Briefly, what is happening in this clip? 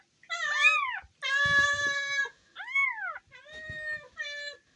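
Day-old newborn kitten mewing again and again in thin, high-pitched cries, about ten in all.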